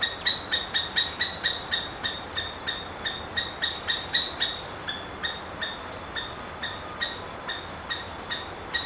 Seriema bird on early morning in the interior of Minas Gerais, Brazil.
Região Sudeste, Brasil, 24 February 2021